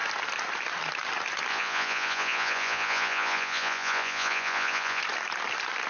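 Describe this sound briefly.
Theatre audience applauding steadily, many hands clapping at once.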